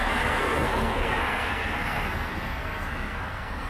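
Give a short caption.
Outdoor street ambience beside a road.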